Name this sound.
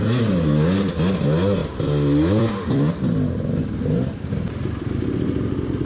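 dirt bike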